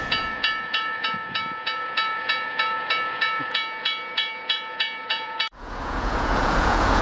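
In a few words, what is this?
crossing bell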